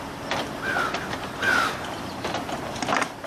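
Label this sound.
insect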